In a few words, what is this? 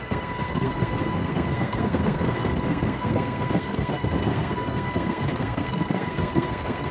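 machinery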